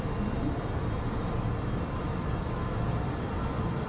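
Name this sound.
subway train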